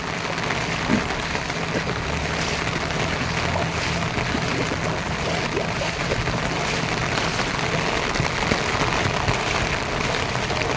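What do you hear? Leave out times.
Steady rain falling on standing floodwater, an even hiss with a faint low hum underneath.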